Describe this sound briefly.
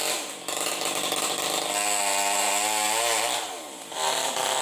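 New West 588 two-stroke chainsaw, tuned up and run without a muffler, cutting into a tree trunk. Its engine pitch rises and falls repeatedly as it revs and takes load, with several brief drop-outs.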